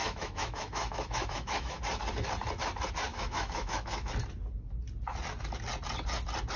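Handheld herb mincer worked rapidly back and forth over cilantro on a cutting board, a fast run of rasping, scraping strokes several times a second, with a short pause about four and a half seconds in.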